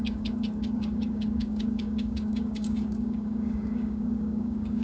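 Pepper grinder being twisted over the chicken, giving a quick run of small ratcheting clicks, about six or seven a second, that stops about three seconds in and starts again near the end, over a steady low hum.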